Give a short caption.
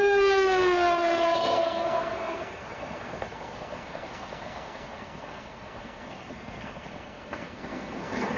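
An express mail train on the next track sounds its locomotive horn in one long blast that drops in pitch as it rushes past.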